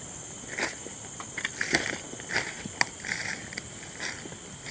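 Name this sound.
footsteps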